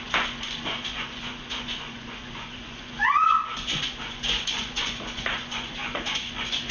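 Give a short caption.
A pit bull moving around a plastic laundry basket on a tile floor.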